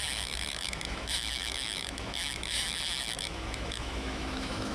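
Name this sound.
fishing reel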